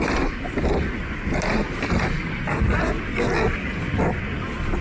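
Footsteps of a person walking at an even pace on a hard museum floor, about three steps every two seconds, over a low rumble.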